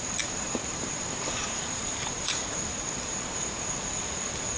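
Steady high-pitched drone of insects in the lakeside trees, with a few sharp clicks, the loudest about two and a half seconds in.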